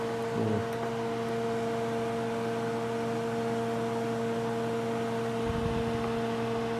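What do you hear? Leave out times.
Steady electrical hum of a running kitchen appliance motor, with a faint hiss under it and a few soft brief knocks.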